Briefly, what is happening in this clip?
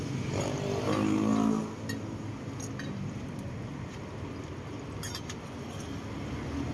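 Roti frying in margarine on a flat steel griddle, a steady sizzle, with a few sharp clicks of a metal spatula against the pan.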